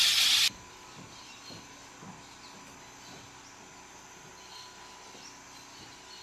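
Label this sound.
insects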